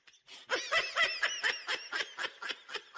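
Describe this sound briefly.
High-pitched laughter.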